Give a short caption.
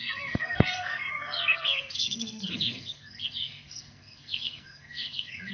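Small birds chirping in a dense, continuous chorus.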